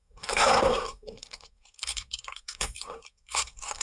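Clear plastic blister packaging and a small plastic bag being handled: a crackling burst about half a second in, then a scatter of short crinkles and clicks.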